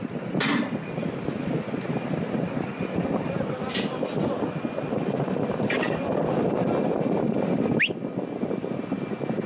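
Heavy machinery engine running steadily, with a few sharp knocks and a short rising squeak about seven and a half seconds in.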